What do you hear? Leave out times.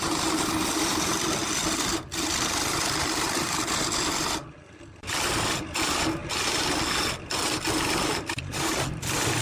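Wood lathe running with a steady hum while a turning tool cuts into the spinning wooden vase blank, a rough scraping sound that comes and goes, broken by many short gaps.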